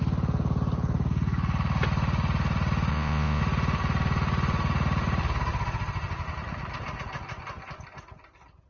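Small petrol engine of an Orec tracked flail mower running steadily with a rapid even pulse, then from about five seconds in slowing and fading away.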